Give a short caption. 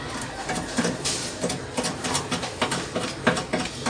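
Small irregular clicks and taps of multimeter test probe tips against the terminals and sheet-metal chassis of a microwave oven.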